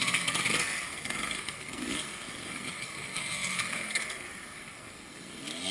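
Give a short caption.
Dirt bike engines revving up and down, rising and falling in pitch.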